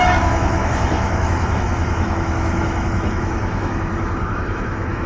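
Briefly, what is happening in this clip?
Passenger train passing close by, a steady rumble with a droning hum.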